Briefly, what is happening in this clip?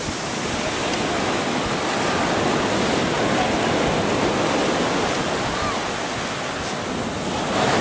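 Surf washing up on a sandy beach: a steady rushing noise, with wind buffeting the microphone.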